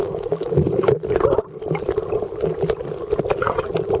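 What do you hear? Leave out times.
Muffled, wavering water sound picked up by a camera microphone held under the water of a fish pond, with a low rumble beneath.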